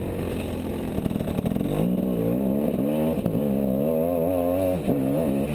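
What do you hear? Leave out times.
Gas Gas EC enduro motorcycle engine under way off-road, its pitch climbing and dropping again and again as the rider opens and closes the throttle through the gears.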